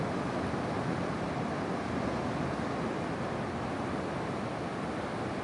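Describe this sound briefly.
Ocean surf breaking and washing up a beach.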